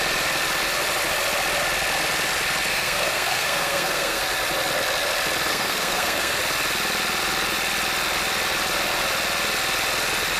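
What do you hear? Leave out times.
Makita JR3050T corded reciprocating saw running at full speed, its long Bosch S 1531 K wood blade cutting steadily through a thick timber beam. The motor and blade strokes make a loud, even, unbroken noise.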